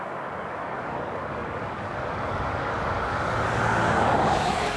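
Distant twin-engine jet airliner rolling out just after touchdown, its engine noise a steady rush that swells to its loudest about four seconds in.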